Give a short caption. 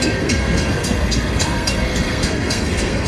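Freight train tank cars rolling past a railroad grade crossing, steel wheels rumbling and clacking on the rails.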